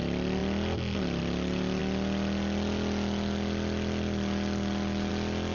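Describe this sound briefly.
Motorcycle engine revved hard in a burnout: three quick revs.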